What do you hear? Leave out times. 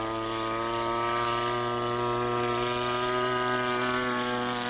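The 50 cc engine of a radio-controlled Ultimate aerobatic biplane, running hard as the model takes off.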